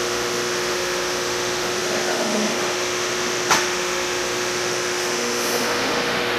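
Aquarium air pump and filter humming steadily, with a hiss of air bubbles rising through the water. There is one short click about three and a half seconds in.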